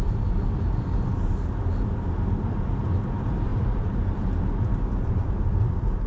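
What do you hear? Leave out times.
Car driving steadily at road speed, heard from inside the cabin: a continuous low rumble of tyres and engine.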